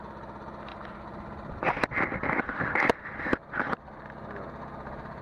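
Truck engine idling steadily. From about one and a half seconds in, a steel chain rattles and clanks in a rapid irregular run for about two seconds as it is thrown and dragged over the loaded stone block.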